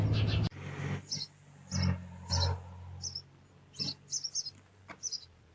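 Nestling birds in a wooden nest box chirping: short, high cheeps coming singly and in quick clusters, about a dozen over several seconds. A steady low hum cuts off abruptly under half a second in.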